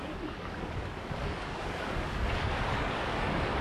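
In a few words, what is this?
ocean waves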